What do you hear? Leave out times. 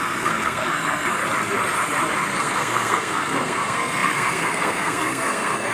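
00 gauge model steam tank locomotive running along the layout with a rake of coaches: a steady hiss with a fast, even rhythm.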